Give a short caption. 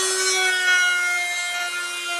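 Electric plunge router running at full speed, a steady high whine over the hiss of the bit cutting along the edge of a wooden cabinet door panel.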